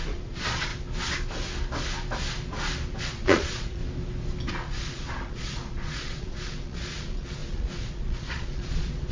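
Repeated rubbing strokes, about two a second, from hand work on a PCP air rifle's metal parts, with one sharper stroke about three and a half seconds in.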